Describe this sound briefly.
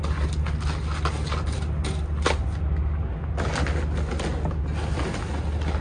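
Handling of granular bonsai substrate: intermittent gritty clicks, rustles and a few sharp knocks.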